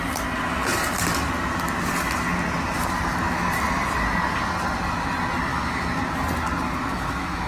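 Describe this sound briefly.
Steady faint outdoor background hum with scattered light crackles and clicks of footsteps on dry leaf litter.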